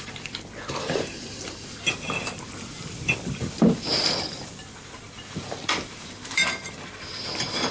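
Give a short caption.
Forks and knives clinking and scraping on plates: irregular sharp clinks with a few louder knocks.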